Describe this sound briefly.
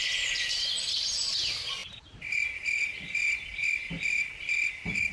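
Insect chirping in tropical forest.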